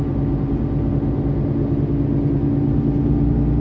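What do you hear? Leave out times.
Engine of a Mercedes-Benz O530 Citaro Facelift city bus running under way, heard from inside the passenger cabin.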